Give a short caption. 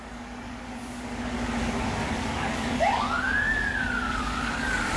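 FDNY fire engine and ladder truck pulling out on a call. Their diesel engines run under the street noise.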